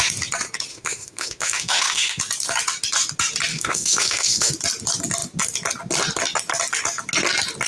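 Plastic supplement bottle being handled while its cap is worked at with long fingernails: a run of irregular small clicks and scratches.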